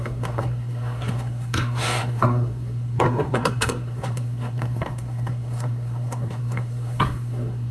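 Screwdriver prying at the clip tabs of a plastic computer keyboard case: irregular clicks, knocks and scrapes of the metal tool on hard plastic, in clusters with gaps between, over a steady low hum.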